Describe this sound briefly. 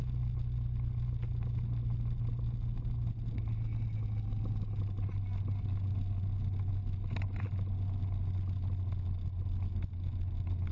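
Yamaha Vino 125 scooter's small single-cylinder four-stroke engine running steadily while riding, heard from on board as a loud low drone that rises and falls a little with the throttle.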